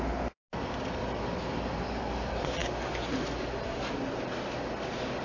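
Steady low background hum of indoor room tone, broken by a brief cut to silence just before half a second in, with a single sharp click about two and a half seconds in.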